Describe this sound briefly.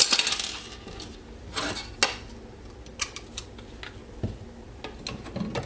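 Power drill running in three bursts.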